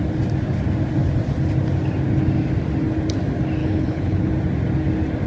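A steady low mechanical hum with a faint tone that comes and goes, and a few light clicks, about half a second in, near the middle and near the end.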